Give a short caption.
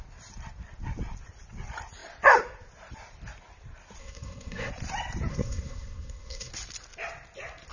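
Several dogs playing, giving short barks and yips now and then.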